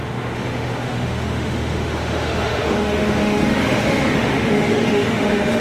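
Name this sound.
vehicle engine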